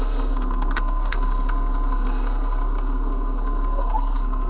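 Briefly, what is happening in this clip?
A steady hum with a constant tone, with short high chirps scattered over it. Brief falling squeaks come mostly about a quarter and half way through.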